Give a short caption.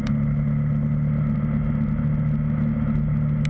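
KTM Duke 390's single-cylinder engine running at a steady cruise, heard from a camera mounted on the motorcycle, with no revving up or down. A few faint ticks sound now and then over it.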